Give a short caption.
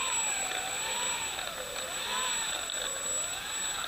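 Twin propeller motors of a radio-controlled B-25 model bomber taxiing on grass.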